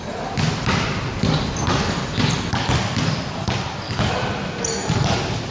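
Basketball being dribbled on a hard court, bouncing about twice a second, with a few short high sneaker squeaks between the bounces.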